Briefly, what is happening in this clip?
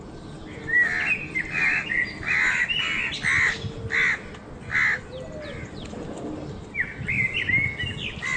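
Crows cawing amid the chirping of small birds, over many sharp taps as a house crow's beak pecks grain off a concrete floor.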